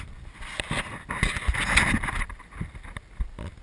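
Handling noise from a GoPro camera being turned and shifted: rubbing and scraping with a few knocks, loudest for about a second near the middle.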